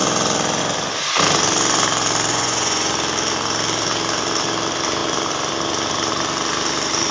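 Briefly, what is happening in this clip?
Handheld demolition hammer breaking hard adobe ground, its chisel hammering continuously with a few short breaks.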